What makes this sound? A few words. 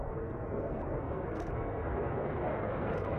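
jet engine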